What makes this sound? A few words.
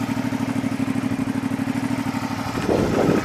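motorcycle engine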